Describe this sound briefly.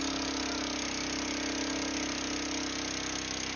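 Small petrol engine of a portable generator, fitted with a Thunderstorm tube, running steadily at constant speed with an even drone.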